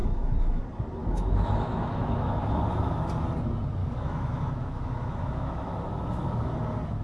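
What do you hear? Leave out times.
Semi truck's diesel engine running as the rig moves slowly through a truck-stop lot.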